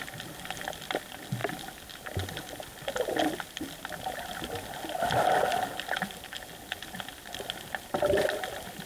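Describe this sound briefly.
Muffled underwater sound of a snorkeler moving through water.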